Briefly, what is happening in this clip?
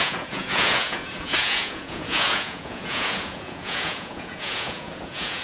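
Narrow-gauge K-36 2-8-2 steam locomotive No. 480 working past at close range.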